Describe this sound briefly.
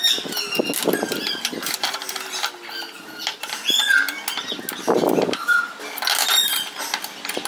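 Hand assembly of a steel bolt-and-plate magnetic welding square: a wrench turning nuts on bolts, with irregular small metal clicks and clinks and a few duller handling thumps.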